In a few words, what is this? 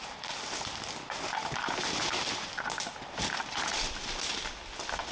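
crackling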